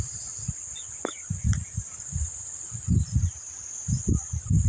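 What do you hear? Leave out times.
Insects chirring steadily in one unbroken high-pitched drone.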